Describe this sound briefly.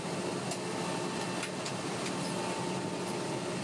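Steady hum and whine heard inside the cabin of a Bombardier Dash 8-100 while its turboprop engine turns the propeller slowly. A few faint clicks are heard over it.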